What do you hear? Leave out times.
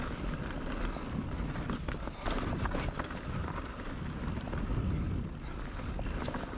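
Mountain bike descending a rough dirt trail: a steady low rush of wind and tyre noise, broken by frequent sharp knocks and rattles as the bike runs over rocks and roots.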